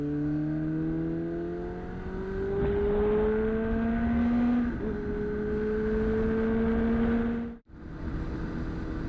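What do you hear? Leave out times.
Suzuki Bandit 600's inline-four engine under way.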